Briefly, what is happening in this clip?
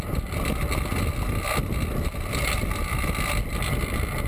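Riding noise from a camera on a bicycle lapping a concrete velodrome track.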